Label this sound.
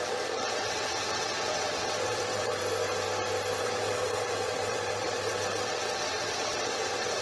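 metal lathe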